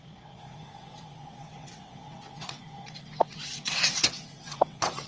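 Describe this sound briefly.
Paper strips of a spiral-bound flip book being handled and turned. There are a few light clicks and taps.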